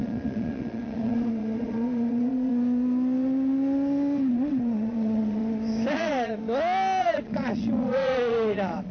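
Kawasaki Z800 inline-four engine running steadily at high revs while the bike is under way, its pitch climbing slowly, dipping briefly about four seconds in, then holding steady. Near the end, pitched sounds that rise and fall lie over the engine.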